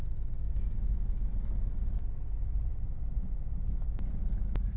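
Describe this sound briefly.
Loud, very deep bass from subwoofers: a steady low droning rumble.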